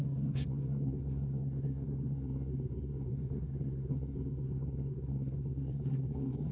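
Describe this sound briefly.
Chevrolet Caprice PPV's 6.0-litre V8 idling steadily just after a cold start.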